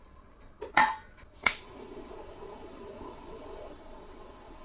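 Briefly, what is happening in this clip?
A BS-261 butane flame gun gives two sharp clicks as its igniter lights it.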